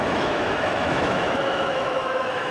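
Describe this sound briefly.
Prague Metro train running into the station.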